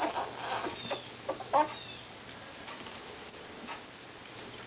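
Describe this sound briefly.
Two ferrets, an adult and a kit, play-fighting: irregular spurts of small high squeaks and hissy chattering mixed with scuffling in a shaggy fabric bed, broken by short pauses.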